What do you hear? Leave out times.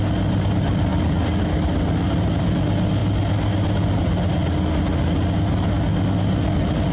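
Boat diesel engines running steadily at speed on a river: a constant low drone with a thin high whine above it, over the rush of water.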